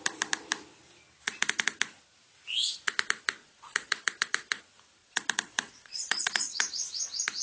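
Keys of a Jio Phone's keypad being pressed in quick multi-tap clusters of three to five short presses, each cluster picking one letter as a word is typed. A brief rising chirp comes about two and a half seconds in, and a faint high twittering runs through the last two seconds.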